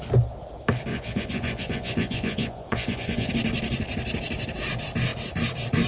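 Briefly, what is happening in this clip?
Crayon rubbed rapidly back and forth across paper as an area is colored in: a fast, faint rubbing that breaks off briefly a few times.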